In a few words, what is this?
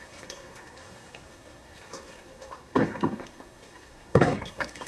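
metal clunks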